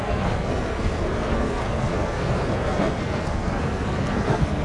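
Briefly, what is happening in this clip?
Steady wind rushing and buffeting on the microphone.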